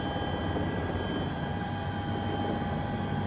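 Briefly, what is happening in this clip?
Light helicopter's engine and rotors running steadily, heard from inside the cockpit, with a steady high-pitched whine over the dense rotor noise.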